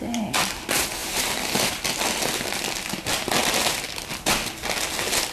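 Plastic wrappers of mini KitKat packs crinkling as they are handled, with a string of sharper crackles.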